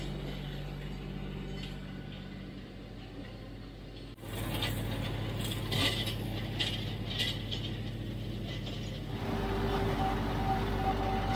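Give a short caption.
Kioti CK3510SE diesel tractor running steadily with a mechanical clatter.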